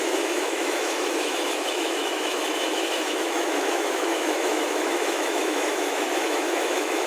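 Steady, even din of many jute spinning frames and their overhead line-shaft drives running together in a mill hall.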